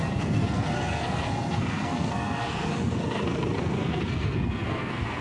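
Helicopter lifting off and climbing away: the rotor and turbine engines run at takeoff power with a loud, steady, heavy noise and faint whine lines riding over it.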